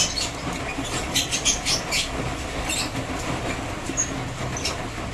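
Lovebird chicks in a nest box giving short, raspy squeaks several times, with some rustling of the straw nest, over a steady low hum.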